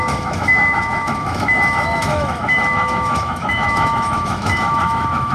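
Trackless miniature park train rolling past on a paved path with a low rumble, sounding a steady whistle-like hum of several tones, one higher note pulsing about once a second.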